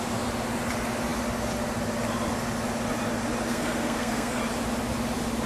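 Steady mechanical hum: a constant low drone with one level tone over a wash of noise, like a fan or machinery running.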